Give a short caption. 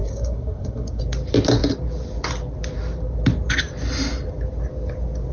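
Paper and sticker pieces being handled on a planner page: a few short crisp clicks and crinkles.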